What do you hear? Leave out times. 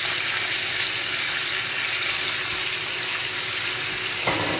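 Satay chicken and beef sizzling on a hot cast-iron sizzler platter with a steady hiss.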